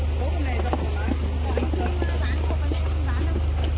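Steady low rumble of an idling vehicle engine, with voices in the background.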